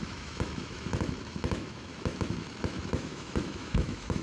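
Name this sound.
fireworks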